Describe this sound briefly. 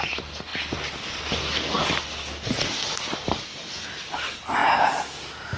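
Hammock and quilt fabric rustling in irregular bursts as a person climbs in, lies down and settles.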